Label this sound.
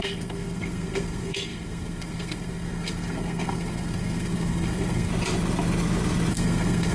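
screwdriver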